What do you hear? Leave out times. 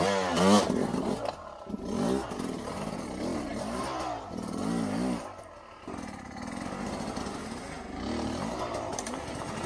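Sherco 250 SE-R two-stroke engine revving up and down again and again under load, its pitch rising and falling with each burst of throttle.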